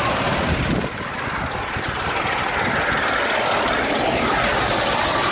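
Steady roar of traffic passing on a toll road, with a louder surge about half a second in.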